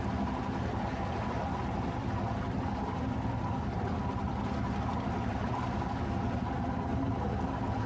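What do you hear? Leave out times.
Boat engine running steadily, a constant drone with a low hum.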